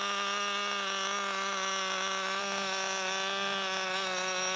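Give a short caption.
Sportwerks Chaos 1/16 nitro RC buggy's small glow engine being pull-started: several short pulls on the recoil starter.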